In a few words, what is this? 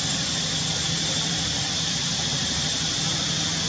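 background noise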